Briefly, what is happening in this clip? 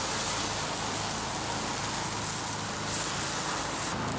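Takoyaki batter sizzling steadily on a hot takoyaki griddle as it is poured over the octopus pieces.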